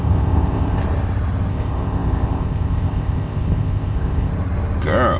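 Steady low rumble of a truck's running engine, heard from inside the cab.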